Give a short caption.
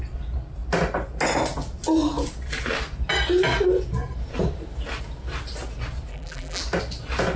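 Tableware clinking and knocking during a meal: chopsticks tapping against plates and bowls and a drinking glass set down, in short scattered clicks.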